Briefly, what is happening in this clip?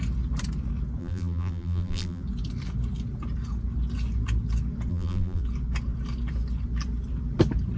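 Close-miked chewing and biting of fried chicken and fish: many small wet mouth clicks and a few louder, crisp bites, over a steady low hum.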